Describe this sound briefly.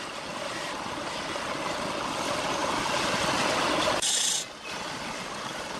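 Turning tool cutting into a log spinning on a wood lathe, scraping off shavings.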